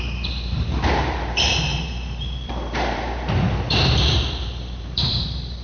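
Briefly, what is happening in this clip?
Squash rally: the ball struck by rackets and hitting the walls with sharp knocks, about five strong ones, mixed with short high squeaks of court shoes on the hardwood floor.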